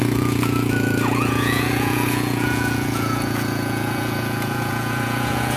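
Small gasoline ATV engine running at a steady speed, an even low drone.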